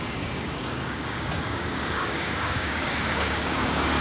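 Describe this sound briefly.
Road traffic noise from motor vehicles.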